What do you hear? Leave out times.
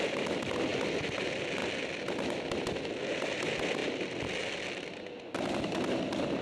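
Aerial fireworks display.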